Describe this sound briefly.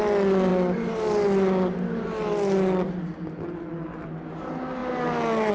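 TCR touring cars, turbocharged two-litre four-cylinder race cars, passing at speed one after another down the straight.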